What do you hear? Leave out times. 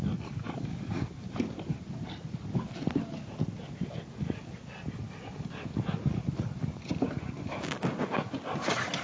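French bulldogs playing on wooden decking: irregular clicks and scrabbling of claws and paws on the boards.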